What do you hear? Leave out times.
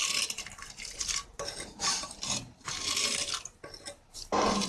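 Steel ladle stirring and scooping thick tomato gravy in a pot: irregular scrapes and clinks of metal against the pot.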